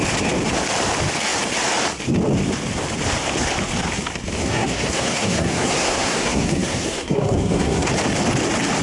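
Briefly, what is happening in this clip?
Loud, steady wind noise blowing over an action camera's microphone during a fast ski descent, mixed with the hiss and scrape of skis on hard-packed snow, easing briefly a few times.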